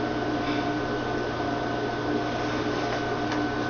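Steady room tone: a constant low hum with a thin, faint high tone that comes in a moment after the start.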